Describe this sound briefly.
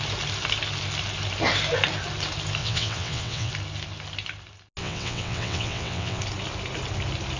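Rice-flour-coated barramundi pieces frying in hot oil in a pan: a steady sizzle.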